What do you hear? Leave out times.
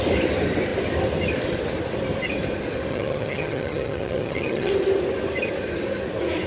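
Tank cars of a freight train rolling past close by: a steady rumble of steel wheels on rail with rhythmic clickety-clack over the joints and a steady high whine.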